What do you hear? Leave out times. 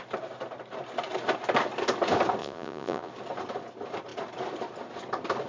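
Trash in an overflowing trash can being crushed down by hand.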